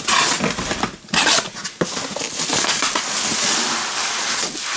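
Cardboard box being opened and a bubble-wrapped package lifted out: cardboard scraping and plastic bubble wrap crinkling, with a few light knocks.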